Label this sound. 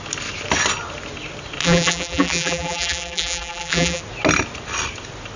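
knife chopping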